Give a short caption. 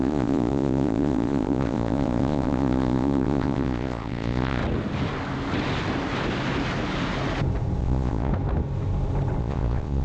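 Twin Suzuki 300 V6 four-stroke outboard motors running the boat under way: a steady engine drone over rushing water and wind on the microphone.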